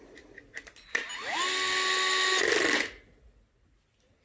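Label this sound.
power drill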